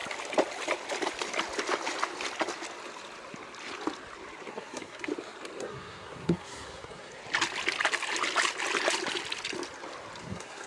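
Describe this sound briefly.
Shallow river water running over stones, with water sloshing and splashing in a gold pan as it is worked.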